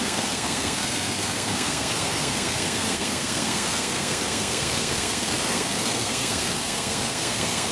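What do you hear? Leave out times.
Muddy floodwater rushing and pouring over a roadside wall in a steady, dense rush of water.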